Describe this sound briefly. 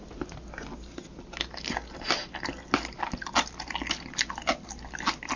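Close-miked chewing and wet mouth sounds of a person eating spoonfuls of rice mixed with spicy marinated crab seasoning (yangnyeom-gejang), full of small sharp clicks and smacks. A plastic spoon scrapes and taps the rice bowl between mouthfuls.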